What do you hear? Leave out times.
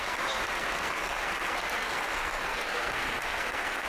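Canal water splashing and churning right at the microphone as a person moves in it: a steady, even hiss flecked with small sharp splashes.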